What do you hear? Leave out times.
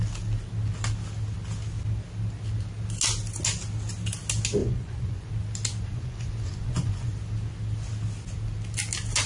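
Tweezers and fingertips tapping and pressing stickers onto a scrapbook page: scattered sharp clicks and light taps, some in quick pairs. A low steady hum sits underneath.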